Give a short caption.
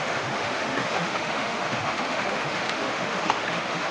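Shallow mountain stream rushing over stones, a steady even rush of water.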